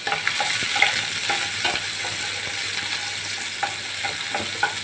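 Halved shallots and curry leaves sizzling in hot oil in a metal pan, stirred with a wooden spatula that scrapes and taps against the pan many times.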